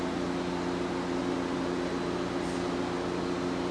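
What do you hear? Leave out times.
Steady machinery hum in a distillery's yeast-tub room: a constant drone of a few low tones over an even rushing noise, unchanging throughout.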